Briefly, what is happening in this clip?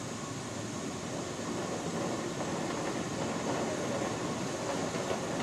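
Gauge 1 model trains running on the layout track, a continuous rolling rumble and clatter of wheels over rail joints.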